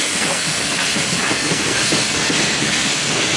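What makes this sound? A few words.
steam train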